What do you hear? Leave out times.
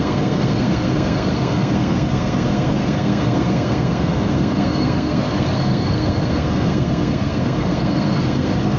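Steady running noise inside the cab of a ČD class 340 electric locomotive travelling along the track: an even low drone with a faint high whine.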